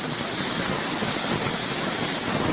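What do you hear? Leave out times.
Jet of a steam cleaner's hand gun hissing steadily as it blasts caked mud and road salt off a truck's painted tailgate, swelling fuller a few times as the jet strikes the panel more directly.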